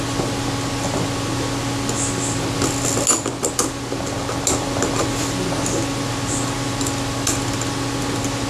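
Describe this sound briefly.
Sparse, sharp little metallic clicks of steel tweezers against the small steel parts and spring of a camera leaf shutter, as a spring loop is grabbed and turned. Under them runs a steady low hum.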